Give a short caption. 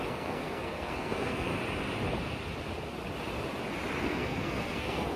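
Choppy freshwater lake waves washing steadily, with wind blowing over the microphone.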